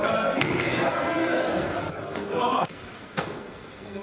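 Basketball game sounds in an echoing gym: players' voices shouting, sneakers squeaking on the court and the ball bouncing. About three seconds in the sound drops suddenly to quieter court noise with a few thuds.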